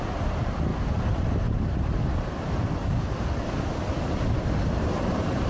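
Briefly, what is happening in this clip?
Ocean surf breaking and washing over a low, flat rock shelf at the water's edge, a continuous rushing wash that swells and eases as each wave comes in. Wind buffets the microphone, adding a low rumble.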